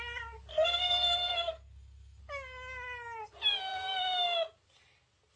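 A cat meowing and a dancing cactus toy repeating the meows back: five meows in all. The first and last are short, and the three in the middle last about a second each, one falling in pitch. A low steady hum runs underneath.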